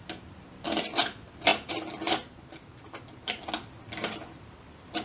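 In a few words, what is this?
makeup brushes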